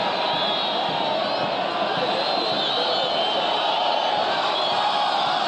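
Large football stadium crowd: a steady, dense din of many voices.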